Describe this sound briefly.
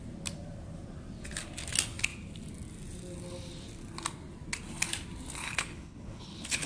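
Small plastic toy cars being picked up, set down and pushed into a line on a cloth sheet: quiet, scattered clicks and clacks of plastic with soft rustling of the cloth.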